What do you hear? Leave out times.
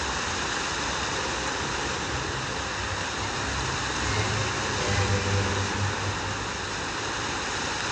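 Many fountain water jets spraying and splashing back into a large pool, a steady rush of water.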